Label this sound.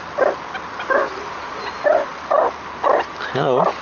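meerkat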